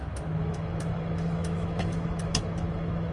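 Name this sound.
turn-signal flasher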